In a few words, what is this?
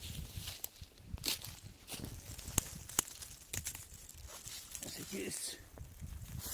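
leaf litter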